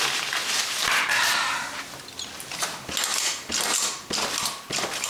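Fabric rustling and a click as a rebounder's cover skirt is pulled back off the frame. Then the mini-trampoline's steel coil springs creak and clink in an even rhythm, about every two-thirds of a second, as someone bounces on the mat.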